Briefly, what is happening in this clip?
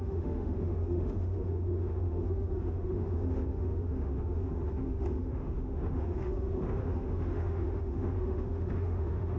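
Steady low rumble of wind and road noise picked up by an action camera mounted on a road bike while riding, without breaks.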